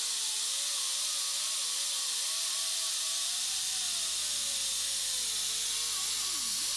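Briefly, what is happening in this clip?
Air-powered tool with a buffing wheel grinding the ribs on the underside of an LS6 intake manifold flat: a loud, steady air hiss with a whine that wavers and dips as the wheel bites.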